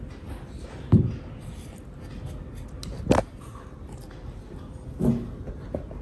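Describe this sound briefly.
A beagle puppy pawing and nosing at a dog-head-shaped speaker on a tabletop.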